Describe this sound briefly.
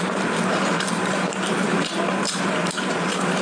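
Close-miked chewing of a crumb-coated fried glutinous rice cake (fried mochi) with red bean filling, the crisp crust crackling in many quick, irregular clicks.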